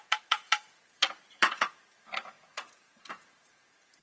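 Fork beating egg in an enamelware bowl, the tines clinking against the metal: a quick run of about five clinks in the first second, then slower, scattered clinks.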